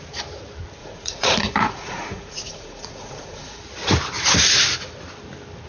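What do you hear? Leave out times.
Handling noise of pens and a sketchbook.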